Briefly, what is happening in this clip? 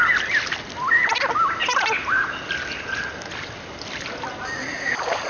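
Birds chirping in scattered short calls over quiet creek water.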